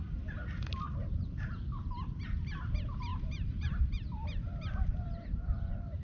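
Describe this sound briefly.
Birds calling over a steady low rumble.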